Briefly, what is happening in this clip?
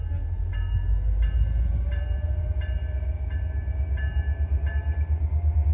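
Pair of EMD SD40N locomotives, each with a 16-cylinder 645 diesel, running under load while shoving a cut of freight cars.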